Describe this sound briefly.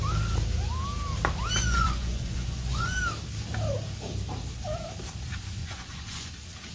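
Kittens mewing.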